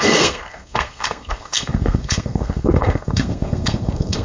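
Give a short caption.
Close-miked eating of instant ramen.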